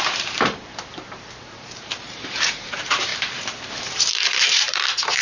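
Fingers rubbing and picking at the rubbery Plastidip coating on a plastic dirt-bike front fender, working at its edge to lift it. Faint scratchy rustles at first, growing louder and denser from about three and a half seconds in.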